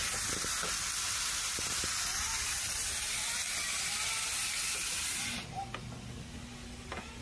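Ribeye steaks sizzling on the hot grill plate of a Ninja Woodfire outdoor grill, a steady hiss that cuts off abruptly about five and a half seconds in as the lid closes. A low steady hum of the running grill follows.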